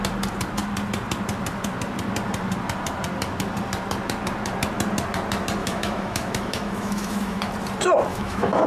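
Pepper mill being turned, a rapid, even clicking of about five or six clicks a second that stops shortly before the end.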